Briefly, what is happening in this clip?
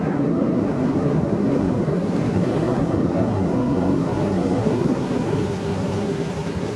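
Thunder rumbling.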